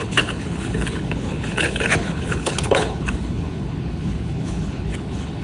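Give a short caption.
Cardboard packaging and paper wrapping being handled: scattered sharp clicks and taps with short crinkling rustles, over a steady low hum.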